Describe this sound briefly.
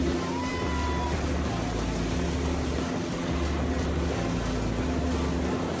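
Pontoon boat's outboard motor running steadily at cruising speed, with the wake's churning water rushing behind the stern and wind buffeting the microphone.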